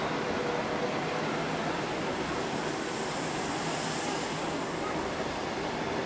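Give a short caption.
Passenger coaches of a locomotive-hauled through train passing close by at speed: a steady rush and rumble of wheels on rail.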